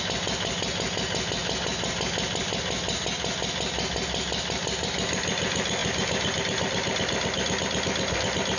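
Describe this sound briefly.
1945 Lister D reverse-rotation single-cylinder four-stroke petrol stationary engine running steadily, firing in an even, rapid beat.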